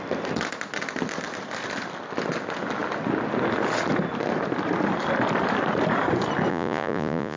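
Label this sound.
fireworks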